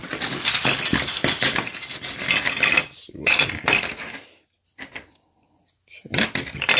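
Loose hard plastic model-kit parts, still on their sprues, clattering out of a plastic bag onto a table in a dense run of clicks. After a short quiet pause they click again as they are picked up and handled.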